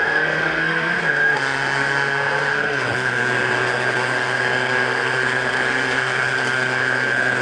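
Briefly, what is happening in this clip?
Motorcycle engine accelerating.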